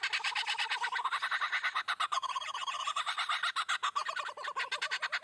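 A lyrebird mimicking the laughing calls of a flock of kookaburras: a long, fast run of repeated notes.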